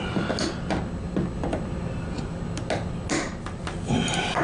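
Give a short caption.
Irregular small metallic clicks and taps of a metal hand tool gripping and prying at the small nails that hold an accordion's body together. Some nails are stubborn. The sharpest click.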